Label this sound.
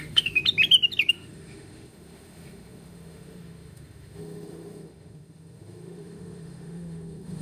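bulbul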